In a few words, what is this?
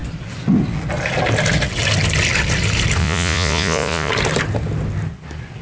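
liquid pouring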